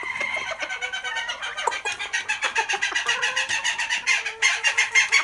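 Brown-red gamecock clucking in a rapid, rhythmic run of about eight to ten clucks a second, growing louder.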